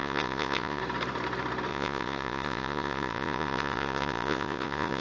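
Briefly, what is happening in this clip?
Yamaha BWS scooter engine running at a fairly steady speed while the scooter is ridden slowly over a rough dirt track.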